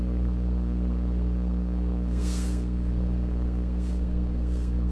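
Steady low electrical hum with several evenly spaced tones, and a faint brief rustle about two and a half seconds in.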